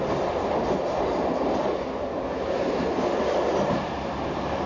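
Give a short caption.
SNCF express train running along electrified track, heard on board.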